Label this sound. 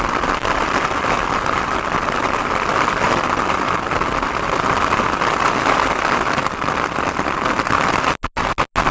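rain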